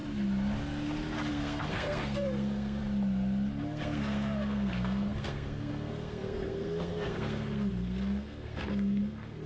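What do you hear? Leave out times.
Jeep engine running under steady throttle as it crawls up a rock ledge, its pitch rising and falling with the load.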